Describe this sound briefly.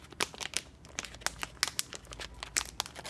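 Plastic bag of in-shell peanuts crinkling and crackling in spells as an African grey parrot bites and tugs at it with her beak, tearing at the plastic.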